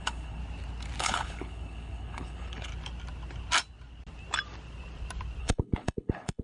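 A few light metallic clicks and knocks as a gun is handled and worked, then a rapid string of about seven gunshots in just over a second near the end, much louder than anything before them.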